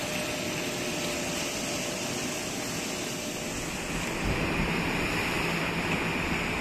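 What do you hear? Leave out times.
Sea water washing and splashing against rocks, with the faint steady hum of a small fishing boat's engine underneath.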